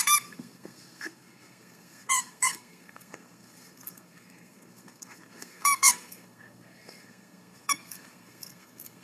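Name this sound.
squeaky toy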